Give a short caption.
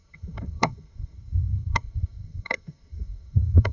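Rain storm on a trail camera: scattered sharp taps of raindrops on the camera housing over repeated surges of low, buffeting rumble.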